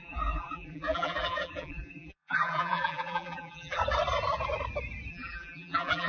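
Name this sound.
farm animals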